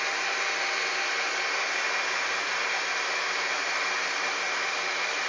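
Electric cake mixer motor running steadily, beating egg batter while melted margarine is added a little at a time.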